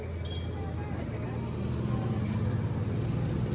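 A motor vehicle's engine running nearby with a steady low hum, growing slightly louder, over general street traffic noise.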